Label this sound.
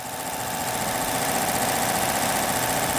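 engine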